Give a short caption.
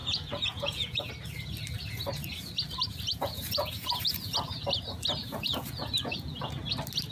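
A newly hatching chicken chick peeping over and over: short, high-pitched peeps coming in quick runs, with faint clicks and taps underneath.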